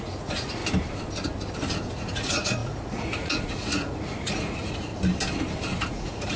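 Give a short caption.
Long-nose pliers and thin frame wire giving faint, irregular metallic clicks and clinks as the wire is wound round and pulled tight at the corner of a wooden Dadant beehive frame.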